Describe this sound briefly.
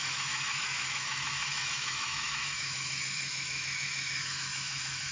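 Belt sander running with a steady hum while the steel jaws of a pair of end-cutting pliers are ground on the belt. A harsher rasping grind comes in passes.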